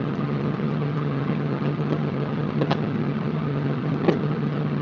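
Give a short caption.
Steady mechanical drone of commercial kitchen equipment, with a few light clicks and clinks.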